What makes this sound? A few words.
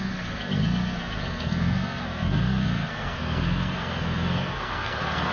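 car engine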